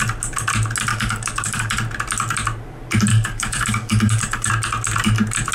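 Fast typing on a 1stplayer FireRose mechanical keyboard with blue switches: a dense run of clicky keystrokes, with a brief pause about halfway through.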